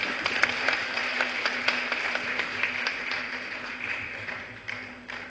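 Audience applauding, starting all at once and dying away over the last couple of seconds.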